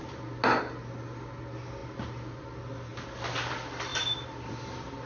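A sharp, loud knock about half a second in as a cleaning-product canister is set down hard close by, followed later by softer rustling with a brief squeak as the plastic shower curtain is handled. A steady low hum runs underneath.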